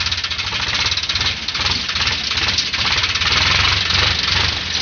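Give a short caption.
Sonalika tractor's diesel engine running under load as it drags a level plate through manure.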